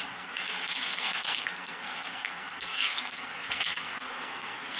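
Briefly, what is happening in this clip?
Hands squeezing and rubbing soft butter with caster sugar in a wooden bowl: irregular squishing, rubbing strokes, with a few sharper clicks. The butter is being worked until the sugar dissolves into it.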